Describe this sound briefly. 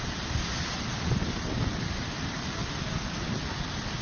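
Waterfall's steady rush of falling water crashing into its plunge pool, a constant even roar of water noise.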